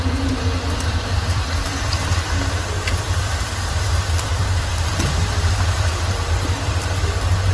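Potato fingers deep-frying in hot oil in an iron kadhai: a steady bubbling sizzle with scattered small crackles, over a low steady hum. The oil is still bubbling hard, which the cook takes as the sign that the fries are not yet done.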